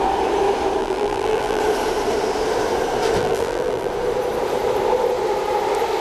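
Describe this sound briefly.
BART train pulling out of an underground station.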